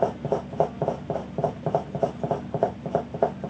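4B graphite pencil scratching across drawing paper in quick, short, even strokes, about four a second, laying in strands of hair.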